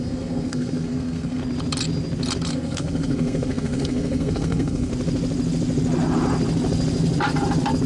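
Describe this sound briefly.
A steady low hum that slowly grows louder.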